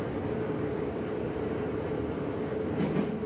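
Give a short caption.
Inside a vintage metro train car running through a tunnel: a steady rumble of wheels on rails with a constant low hum.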